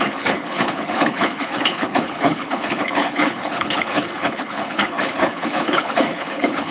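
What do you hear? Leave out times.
Hotpoint NSWM 843C front-loading washing machine in the wash phase of a full load: the drum turns, tumbling wet clothes through the water with a steady sloshing noise.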